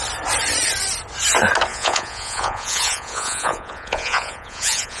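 Rubbing and rustling handling noises, a run of short scrapes, from a carbon fishing pole being held and worked while a hooked fish is played on it.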